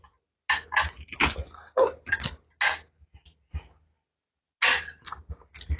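Close-up eating sounds: sharp wet mouth smacks and chewing clicks from two people eating soft food, coming in quick clusters with short pauses between.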